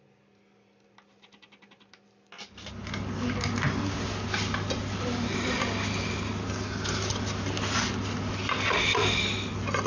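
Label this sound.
phone parts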